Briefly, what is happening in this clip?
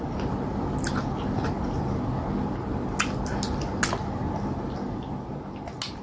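Wet mouth sounds of eating fufu dipped in slimy okra soup by hand: sharp lip smacks and sticky clicks while chewing and swallowing, about ten of them scattered through, over a steady low background hum.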